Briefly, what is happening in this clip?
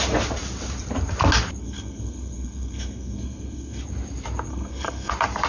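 A plastic toy RC car being handled and turned over in the hands on a table: scattered light clicks, taps and rubbing.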